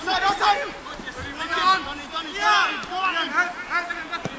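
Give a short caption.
Footballers' voices calling out across the pitch during play.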